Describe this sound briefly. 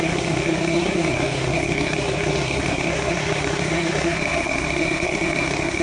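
Engine of a moving road vehicle running steadily at cruising speed, heard from on board, with an even drone of several pitches over road noise.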